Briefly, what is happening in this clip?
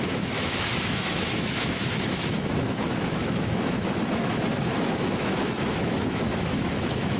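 Hurricane wind gusting and buffeting the microphone, with driving rain.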